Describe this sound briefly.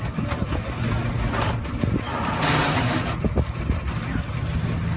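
A vehicle engine running steadily, most likely the vehicle hauling on the tow rope, with a few bursts of rushing noise over it.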